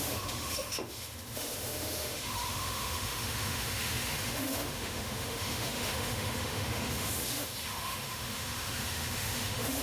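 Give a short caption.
Water being poured into a pot of sautéed meat to make the soup broth, over a steady low rumble.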